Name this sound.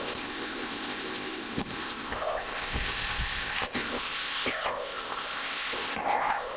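frying food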